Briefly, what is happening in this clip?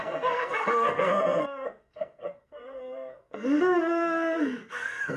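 Men laughing: a run of chuckles.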